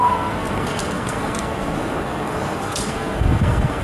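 Outdoor ambience at an empty railway platform. A short high beep opens it, a few faint high chirps follow, and low wind buffeting on the microphone starts near the end.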